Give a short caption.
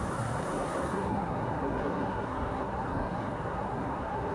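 Steady wash of city road traffic.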